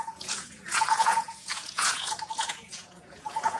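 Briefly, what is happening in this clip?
Long-tailed macaque chewing food, with irregular crackling crunches.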